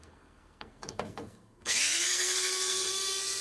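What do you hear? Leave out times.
Handheld electric screwdriver whirring as screws are driven out of a washing machine's plastic base.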